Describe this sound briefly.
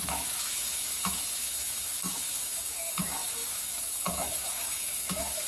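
Bacon-wrapped filet mignons sizzling steadily in hot fat in a frying pan with onions and garlic.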